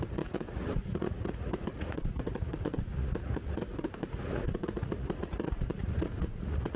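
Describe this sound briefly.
Fireworks display.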